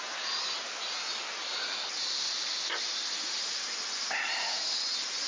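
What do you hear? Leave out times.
Forest ambience: insects chirring in a high, pulsing rhythm over a steady hiss, with a couple of sharp clicks and a few short chirps.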